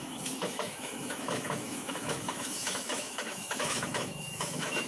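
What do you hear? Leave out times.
Noodles frying on a large flat steel pan, with a steady sizzle under a metal spoon and utensil scraping and clinking against the pan. The clinks come often and irregularly.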